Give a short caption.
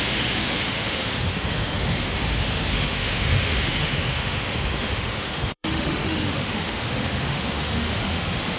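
Steady rush of a rain-swollen, flooded stream with rain falling, a continuous noisy wash of water.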